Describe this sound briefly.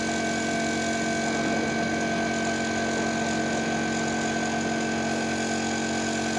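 Air compressor running steadily with a constant multi-tone hum, feeding a paint spray gun whose air hisses as it sprays.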